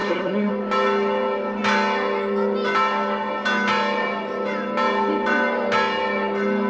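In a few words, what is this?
church bell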